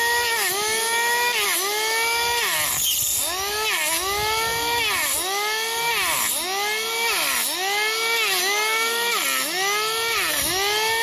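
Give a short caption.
Handheld electric planer shaving down a donkey's hoof: the motor runs without stopping.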